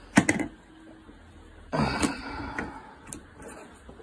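Carburettor spacer plates and gaskets handled on a workbench: a couple of sharp clacks about half a second in, then a longer clatter as the pile of spacers is sorted through, with a few lighter clicks near the end.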